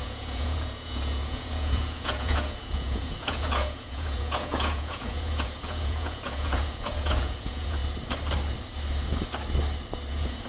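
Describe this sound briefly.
Diesel engine of an O&K MH Plus wheeled excavator running steadily and smoothly as the machine swings and works its boom and bucket.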